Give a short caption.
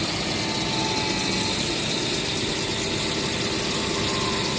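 Caterpillar 320D excavator's six-cylinder C6.4 diesel running steadily while the hydraulics work the arm and raise the bucket.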